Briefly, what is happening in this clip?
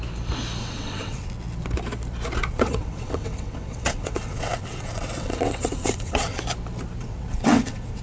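Hands handling and tearing cardboard packaging to remove its UPC barcode: a scattered run of scrapes, rustles and sharp clicks.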